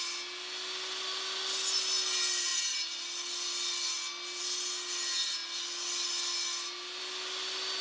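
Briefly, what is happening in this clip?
Jobsite table saw running with its blade cutting a 2x4 block as the piece is worked round on a circle-cutting jig.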